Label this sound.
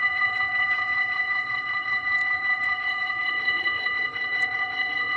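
crossing bell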